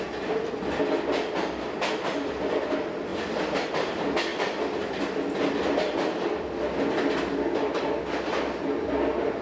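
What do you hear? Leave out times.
R46 New York subway train pulling out along the platform: a steady running rumble with irregular clicks of the wheels over rail joints.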